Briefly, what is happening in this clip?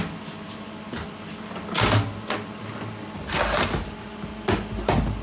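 Handling noises from a switched-off shop vacuum and a plastic bin: about six faint, short knocks and clicks.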